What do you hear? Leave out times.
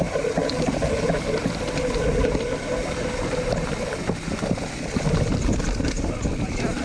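Mountain bike rolling fast down a rocky dirt singletrack: constant wind buffeting the microphone over the tyres' rumble and the bike's irregular rattles and knocks over rough ground.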